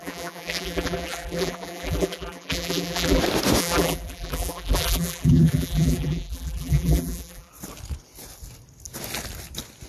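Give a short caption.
Footsteps on dry stubble and grass, with rustling and knocks from a handheld phone moving as he walks.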